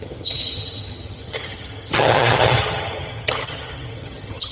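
A jai-alai pelota hits the fronton wall about two seconds in with one sharp crack that echoes through the hall. Short high squeaks, from the players' shoes on the court, come before and after it.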